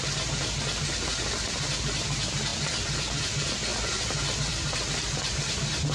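Steady hiss of rain, with a low engine hum underneath that grows louder near the end.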